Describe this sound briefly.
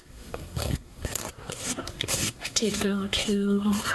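Nail file scraping across fingernails in quick, repeated short strokes.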